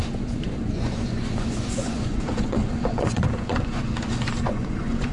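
Boat motor running steadily with a low hum, with a few sharp knocks about three and a half seconds in.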